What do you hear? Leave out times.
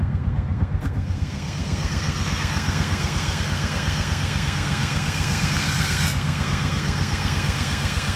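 A steady low mechanical drone runs underneath throughout.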